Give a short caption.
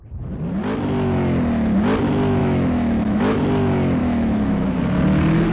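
Car engine revving hard as it accelerates through the gears.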